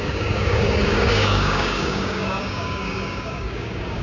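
Street traffic: a motor vehicle's engine running close by, swelling about a second in and then easing off under a steady low hum.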